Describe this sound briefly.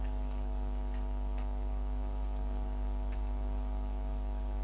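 Steady, unchanging low hum made of several even tones, with faint scattered ticks.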